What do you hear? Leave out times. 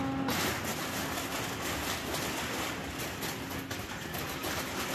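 An industrial twin-shaft shredder runs empty with a steady hum.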